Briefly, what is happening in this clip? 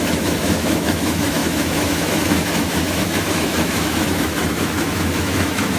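Plastic film pre-washer tank running: a steady motor hum under a continuous wash of churning water.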